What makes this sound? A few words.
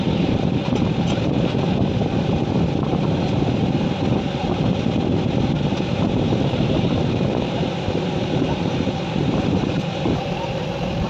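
cloth rubbing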